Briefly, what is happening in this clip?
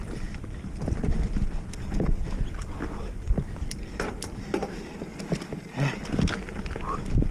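Oggi Cattura Pro mountain bike rattling over rough dirt singletrack: tyres rumbling on the ground with frequent sharp knocks and clatter from the bike as it hits roots and bumps, heard from a camera on the rider.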